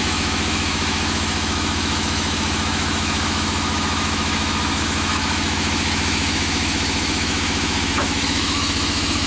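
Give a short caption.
Vertical band sawmill running with a steady machine drone while a teak log is fed through the blade.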